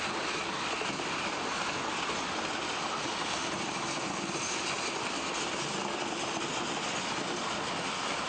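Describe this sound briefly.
Freight train cars rolling past close by, a loud, steady rumble and rattle of steel wheels on the rails.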